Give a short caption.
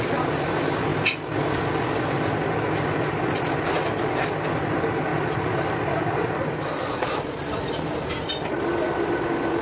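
Metal lathe running steadily under power, its motor and drive humming while it turns a round gear blank.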